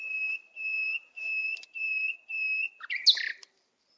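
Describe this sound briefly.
Songbird singing.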